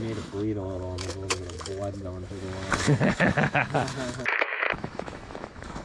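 A man's low voice held in a drawn-out hum for about two seconds, followed by a quick run of sharp crunching clicks.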